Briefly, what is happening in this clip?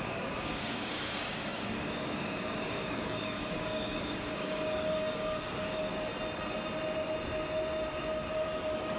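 Stadler FLIRT ER160 electric multiple unit running, with the whine of its traction drive over the rail noise.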